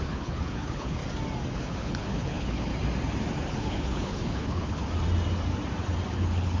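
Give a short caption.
Busy city street: steady traffic rumble with people talking nearby.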